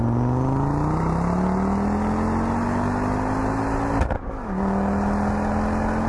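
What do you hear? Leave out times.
Car engine and exhaust running under changing throttle.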